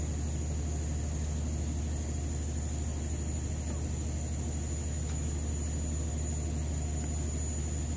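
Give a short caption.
A fishing boat's engine running steadily, a loud low drone that doesn't change.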